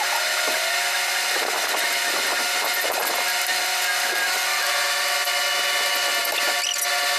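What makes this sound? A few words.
marker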